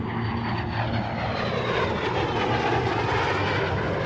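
De Havilland Vampire's Goblin turbojet flying past, a high whine falling in pitch as it goes by, loudest about two and a half to three and a half seconds in.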